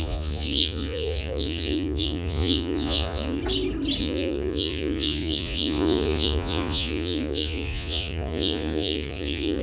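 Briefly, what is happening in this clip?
Domestic pigeons cooing continuously, with quick high chirps over the cooing.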